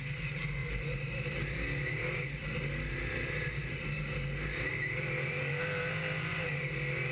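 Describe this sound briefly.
Brisca F1 stock car's V8 engine heard on board, at racing speed, its pitch rising and falling again and again as it accelerates and backs off around the oval.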